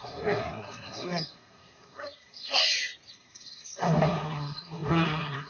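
Cattle lowing: three drawn-out, steady-pitched moos, one early and two in quick succession near the end. A short breathy hiss comes about halfway through.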